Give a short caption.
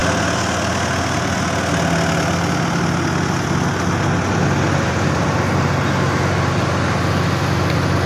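Heavy diesel engines of road-paving machinery, an asphalt paver and a tandem road roller, running steadily with a continuous low drone.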